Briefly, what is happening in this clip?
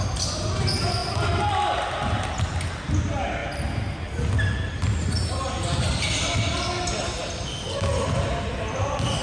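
Basketball bouncing on a hardwood court, with repeated short thuds that echo in a large gym hall. Players' voices talk and call out over it.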